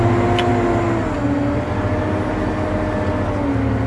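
Valtra tractor running steadily as it drives forward, heard from inside the cab: a low hum with a steady tone over it that dips slightly in pitch about one and a half seconds in. A faint click sounds about half a second in.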